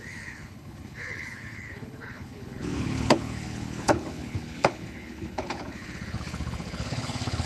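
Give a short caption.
Crows cawing now and then.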